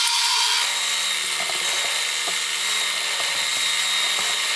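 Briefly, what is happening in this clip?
Benchtop belt sanders running while an abrasive cleaning stick is pressed against the moving sanding belts, rubbing the clogged wood dust out of the grit.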